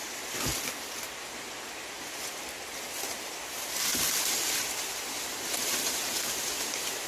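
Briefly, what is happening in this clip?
Rustling and crackling of bamboo foliage and dry leaf litter as someone pushes through undergrowth, in uneven bursts.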